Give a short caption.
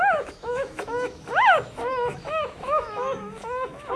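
Animal whimpering: a quick string of short, whining calls that rise and fall in pitch, several overlapping.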